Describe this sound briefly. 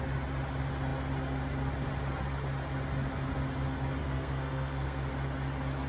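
Steady low mechanical hum of diesel fuelling at a truck-stop pump, the pump running continuously as fuel flows into the semi truck.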